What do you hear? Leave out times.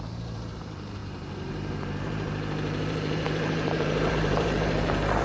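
Hyundai SUV driving slowly past on a dirt road: a low engine hum with tyres crunching over the dirt and pine cones, growing louder as it passes close.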